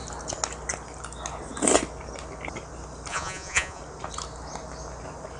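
Close-up eating sounds: squid being bitten and chewed, with scattered light clicks of a spoon against the pan and one louder short noise about one and a half seconds in.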